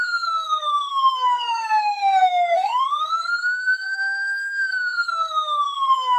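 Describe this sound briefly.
Emergency siren heard close up, sounding a slow wail: each cycle rises quickly in pitch.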